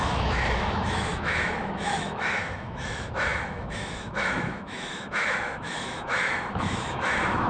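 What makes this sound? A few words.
breathing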